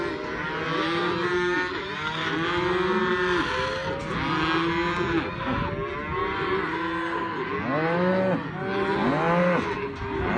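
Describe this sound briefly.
Black baldy and shorthorn cattle mooing almost without a break, several animals calling over one another.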